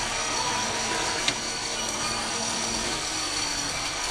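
Logan 922 metal lathe running under power, its gear train and lead screw turning with a steady mechanical whir and a few held tones, with a single sharp click about one and a half seconds in.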